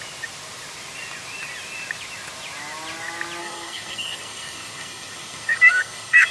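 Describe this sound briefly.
Turkey calls with small birds chirping faintly behind them: two faint, distant falling gobbles.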